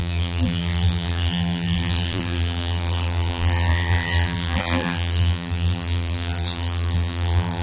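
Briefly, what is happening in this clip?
Chickens clucking and crowing in short calls at intervals, over a steady high-pitched buzz, with a few sharp clicks.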